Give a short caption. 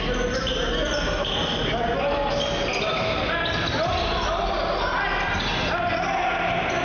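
Live basketball game in a gym: voices of players and coaches calling out and echoing in the hall, with the ball bouncing on the hardwood court now and then.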